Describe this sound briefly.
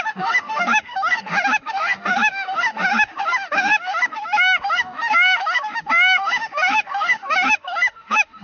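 Several Canada goose calls blown at once by a team of callers: a constant run of overlapping honks and clucks with no break, the callers trading off so the sound never stops.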